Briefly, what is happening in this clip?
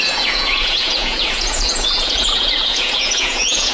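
A dense chorus of many small songbirds chirping and trilling at once, a busy overlapping dawn-chorus-like texture with no pauses.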